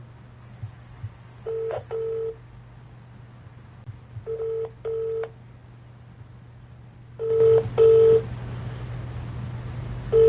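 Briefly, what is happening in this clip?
British telephone ringback tone heard over the phone line.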